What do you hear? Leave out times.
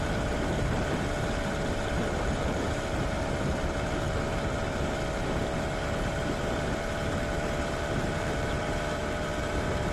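Motorized bicycle's small engine running steadily at cruising speed.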